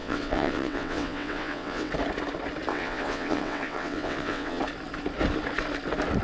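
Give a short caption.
Polygon Siskiu T8 full-suspension mountain bike rolling downhill on a rough dirt trail: its 29-inch Maxxis Dissector tyres running over dirt, roots and rocks, with frequent short knocks and rattles from the bike, under a steady hum.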